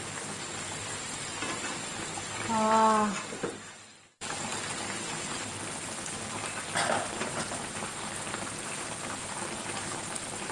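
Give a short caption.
Fish garang asem broth simmering in a frying pan: a steady soft bubbling and crackle. A brief pitched tone.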